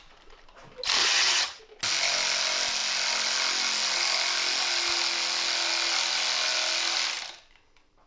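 Cordless drill-driver with a socket extension running, backing out the oil filter cover fasteners on a BMW R80 GS air-cooled boxer engine: a short whir of about half a second, then one steady run of about five and a half seconds.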